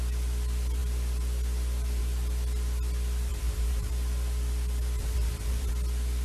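A steady low electrical hum with a faint hiss, unchanging throughout.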